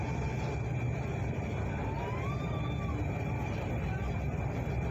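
Cabin noise of an Orange Line metro train running on elevated track: a steady low rumble with a thin, steady high whine above it.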